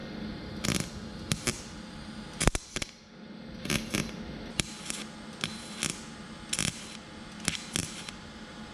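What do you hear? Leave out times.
Welder laying short tack welds on a car's thin sheet-metal body panel.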